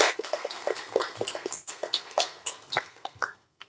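Applause from a small audience dying away: scattered hand claps thinning out and stopping about three and a half seconds in.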